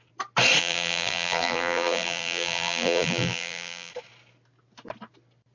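Ninja food chopper's motor running under a pressed-down power head: a short pulse, then a run of about four seconds whose whine wavers in pitch and fades away as it winds down.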